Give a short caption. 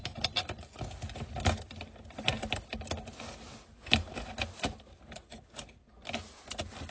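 Irregular clicks, taps and light metal rattles as an aluminum smartphone video cage and its handles and screws are handled and repositioned during assembly.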